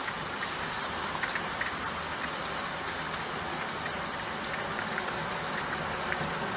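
Steady rain falling, a constant hiss with scattered individual raindrop taps.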